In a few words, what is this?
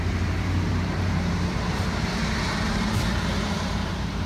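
truck engine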